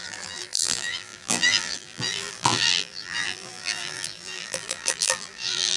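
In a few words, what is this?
birds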